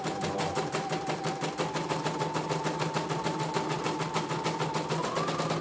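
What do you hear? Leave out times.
CNY computerised embroidery machine stitching.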